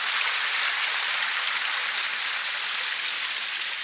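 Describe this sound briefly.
Small stream flowing.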